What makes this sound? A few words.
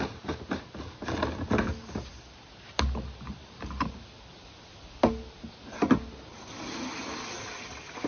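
hose water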